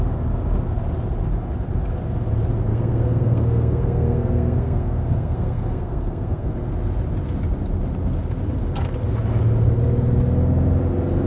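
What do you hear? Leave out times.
Audi Q7 e-tron plug-in hybrid SUV being driven, heard from inside the cabin: a steady rumble of drivetrain and road noise.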